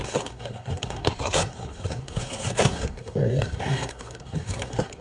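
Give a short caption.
Mail packaging being torn open and crinkled by hand: irregular rustling and crackling with a few sharper, louder rips.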